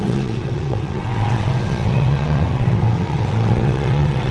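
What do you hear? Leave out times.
Off-road race truck engine running hard around a dirt course, the revs climbing and falling as it accelerates and backs off.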